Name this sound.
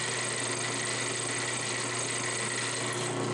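drill press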